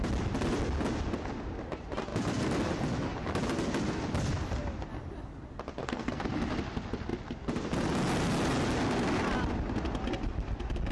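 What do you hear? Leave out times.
Large fireworks display at its climax.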